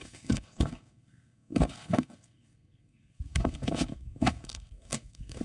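Irregular slaps and thumps from a large rohu flapping and being handled against the hands and dry ground, about a dozen in all, with a low rumble underneath in the second half.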